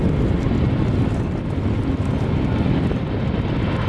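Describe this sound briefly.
Airbus A380-842's four Rolls-Royce Trent 970 turbofans at takeoff thrust through the takeoff roll and liftoff: a steady, heavy jet rumble.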